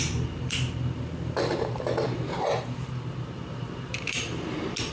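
A glass collimator lens and its metal ring being fitted into a metal LED lens bracket by hand: four sharp little clicks of metal and glass knocking together, with soft handling rustle between them.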